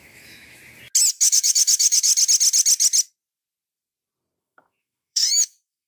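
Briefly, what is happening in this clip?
Sunbird (sogok ontong) calling.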